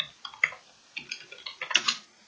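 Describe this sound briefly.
Computer keyboard being typed on: quick, irregular runs of keystroke clicks.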